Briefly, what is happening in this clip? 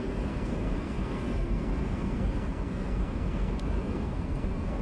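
Freight cars of a mixed manifest train (boxcars, tank cars, covered hoppers) rolling steadily past close by: a continuous rumble and rattle of steel wheels on the rails.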